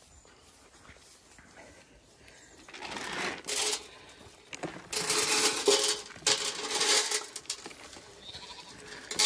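Zwartbles sheep bleating while feed pellets are poured rattling from a sack into a metal trough, in several bursts from about two and a half seconds in.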